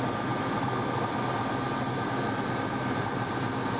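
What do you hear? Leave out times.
Steady helicopter noise heard from inside a helicopter cabin on the pad: a constant turbine whine with high steady tones over rotor and engine noise.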